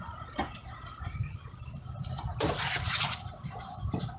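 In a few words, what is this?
knocks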